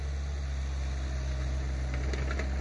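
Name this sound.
skid steer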